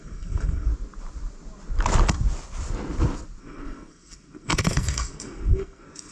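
Footsteps and rustling of a person moving over a leaf- and twig-strewn forest floor. Sharp snaps come in a short cluster about one and a half seconds in and a denser run of several about four and a half seconds in.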